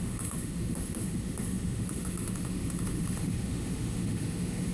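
Plastic table tennis ball being bounced before a serve: short sharp pings, a few single bounces and then a quick run of about six around two seconds in, over a steady low hum.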